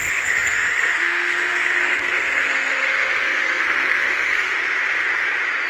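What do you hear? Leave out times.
Loud, steady static-like hiss with no breaks, strongest in the upper-middle range.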